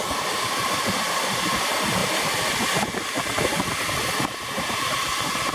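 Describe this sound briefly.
GAZ-21 heater blower driven by a 197.3730 electric heater motor running at full 12 V, a steady rush of air with motor hum.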